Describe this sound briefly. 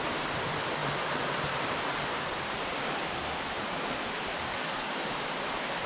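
Creek water rushing steadily, an even hiss with no breaks.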